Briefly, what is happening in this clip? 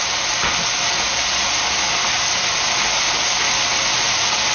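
Corn and peppers sizzling steadily in oil in a hot pan.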